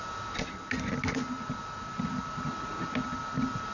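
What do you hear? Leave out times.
Irregular light clicks and ticks, a dozen or so at uneven intervals, over a faint steady high-pitched whine.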